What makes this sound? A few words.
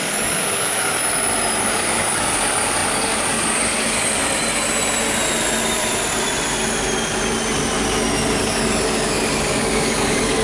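car on dyno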